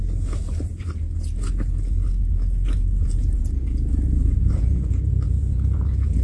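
A person chewing and biting food close to the microphone: small scattered mouth clicks over a steady low hum.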